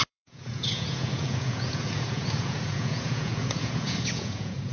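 Outdoor ambience: a steady low hum with a few brief, faint high chirps scattered through it. Right at the start there is a short, sharp high sound, and then the audio drops to dead silence for a moment.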